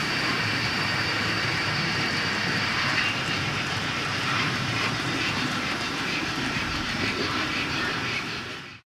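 Model trains running on a layout: a steady whir and rattle of small electric locomotive motors and wheels on the track. The sound fades out shortly before the end.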